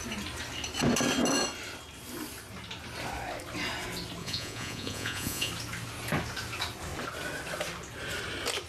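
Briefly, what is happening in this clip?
Hands working rub into raw pork ribs in a thin disposable aluminium foil pan: crinkling and handling noise from the pan and meat.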